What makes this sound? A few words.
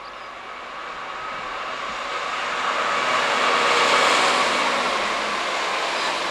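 diesel train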